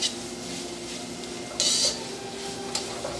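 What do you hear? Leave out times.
Metal tongs clicking and scraping against a nonstick skillet as stir-fried vegetables are turned and tossed: irregular light clicks, over a low steady hum.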